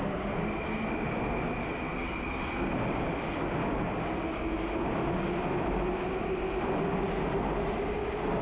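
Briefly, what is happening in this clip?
Baltiets metro train pulling out of the station.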